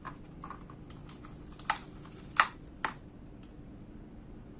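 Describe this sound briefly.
Irregular plastic clicks, taps and light scraping from hands handling a DJI Mini 2 drone and unclipping small plastic protective pieces from it, with a few sharper snaps.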